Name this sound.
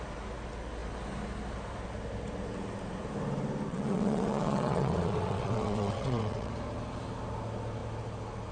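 car engine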